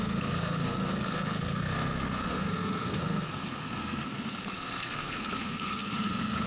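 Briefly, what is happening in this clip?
Outboard motor with a water-jet unit driving an inflatable boat upstream over shallow riffles.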